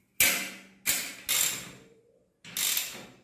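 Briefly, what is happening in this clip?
Bicycle assembly noises: the brake cable and caliper being handled.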